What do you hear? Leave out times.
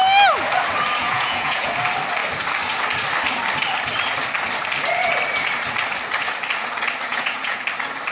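Audience applauding.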